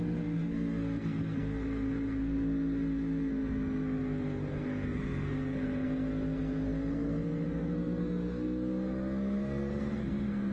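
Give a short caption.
Onboard sound of a sport motorcycle's engine pulling hard at high revs around a race track, its note dipping and climbing again several times as the rider rolls off, shifts and gets back on the throttle through the corners. Wind rush sounds under the engine at speed.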